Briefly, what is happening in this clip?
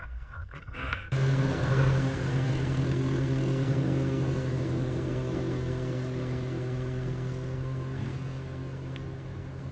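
Ski-Doo snowmobile engine revving up and down as it is worked out of deep slushy snow.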